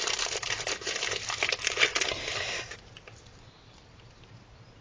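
Clear plastic bag crinkling and rustling as hands turn it over, with small plastic pots of paint inside. It stops about three seconds in.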